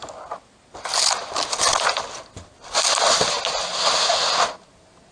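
Leaves and twigs of willow brush brushing and scraping against the camera in irregular bursts. The noise cuts off suddenly about four and a half seconds in.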